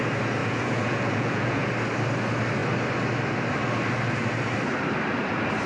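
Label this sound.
workshop machinery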